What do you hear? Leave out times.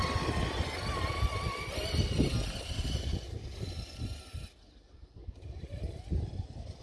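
Motor of a Traxxas radio-controlled monster truck whining as it drives over grass.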